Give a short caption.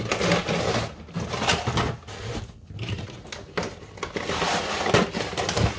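Cardboard figure box being opened and clear plastic blister trays slid out and set down: irregular rustling, scraping and clicking of plastic and cardboard.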